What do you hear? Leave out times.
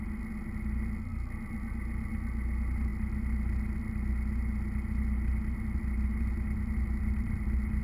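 Radio-controlled model truck's motor and drivetrain running, a steady whine over a heavy low rumble, heard from a camera mounted on the truck itself.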